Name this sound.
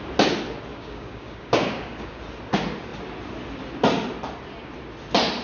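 kicking paddle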